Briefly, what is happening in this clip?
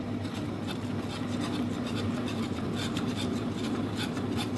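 Silicone spatula stirring and scraping a thick chocolate cream around a nonstick saucepan, a run of soft rubbing strokes, as the mixture is just coming to the boil. A steady low hum runs underneath.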